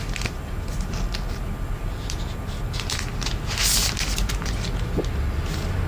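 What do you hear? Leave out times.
Thin plastic packaging and a matte screen-protector film crinkling and rustling as they are handled, in irregular bursts with small clicks.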